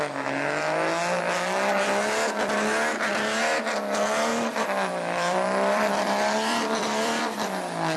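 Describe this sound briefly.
Ram heavy-duty pickup's Cummins diesel revving up and down again and again during a burnout, with the rear tyres spinning and squealing on the pavement.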